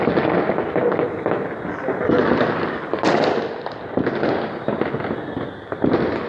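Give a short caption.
Many fireworks going off, a steady crackle of overlapping bangs and pops.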